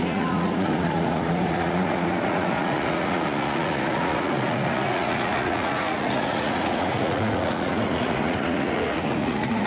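Several race cars' engines running together around an oval track, loud and continuous, with overlapping engine notes rising and falling as the cars pass.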